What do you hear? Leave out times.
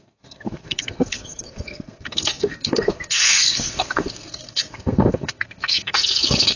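Angle grinder grinding stainless steel exhaust tubing.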